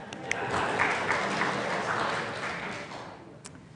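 A small church congregation applauding: the clapping swells about half a second in and dies away before the end.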